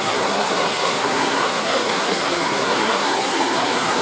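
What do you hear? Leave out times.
Ocean surf breaking and washing ashore: a steady, unbroken rush of water.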